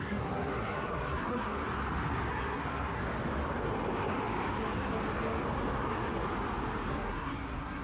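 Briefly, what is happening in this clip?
Steady street traffic noise, a rumble and hiss that swells and fades several times as vehicles pass.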